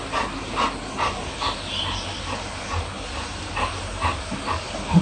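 Golden retriever panting with its mouth open, short breaths at about two a second.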